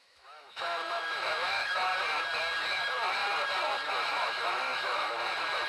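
CB radio receiver on channel 28 bringing in skip: several distant stations transmitting at once, their voices garbled and piled on top of each other under a steady heterodyne whistle, the sign of stations doubling over one another. A short beep at the very start, then about a second of lull before the doubled signals come in.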